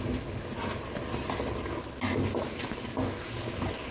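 Chicken pieces sizzling in a steel pot as a spatula stirs them, scraping and knocking against the pot; one sharp knock about two seconds in is the loudest. The chicken is frying in its own juices released by the yogurt, with no water added.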